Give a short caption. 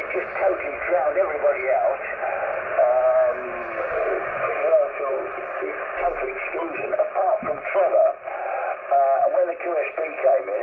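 Single-sideband voice received on the 40-metre amateur band and played through an Icom IC-706MKII transceiver's speaker.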